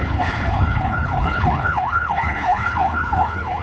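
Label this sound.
siren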